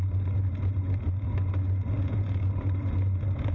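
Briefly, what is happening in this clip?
Loud, steady low rumble of wind and road vibration picked up by a camera mounted on a moving bicycle's seat post.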